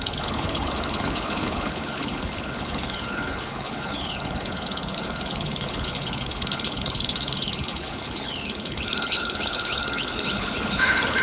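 Diesel locomotive running slowly as it approaches with its train: a steady low engine rumble, with birds chirping over it. Several high steady tones set in near the end.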